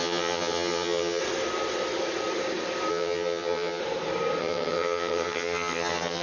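Lionel O-gauge model train running on the layout's track, a steady rumble of wheels and electric motor hum. It grows louder near the end as a New York Central diesel locomotive passes close by.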